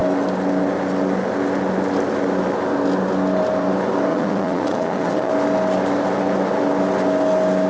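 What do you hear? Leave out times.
Lawn mower engine running steadily at an even speed while mowing grass.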